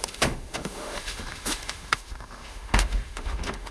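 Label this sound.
knocks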